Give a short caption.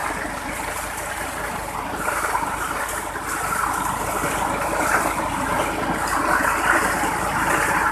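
Engine driving a tube well pump running steadily, with water gushing from the outlet pipe.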